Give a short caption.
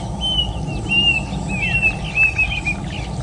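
Birds calling over steady low outdoor background noise: strings of quick high chirps and single downward-sliding notes in three bursts, with a few sharp clicks.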